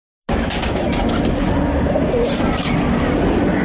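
Tippler pigeons faintly cooing, with a few sharp clicks, the loudest about three seconds in; the sound begins about half a second in.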